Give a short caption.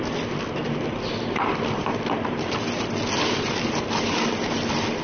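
Clear plastic wrapping crinkling and rustling as a keypad access-control unit is pulled out of its bag and box.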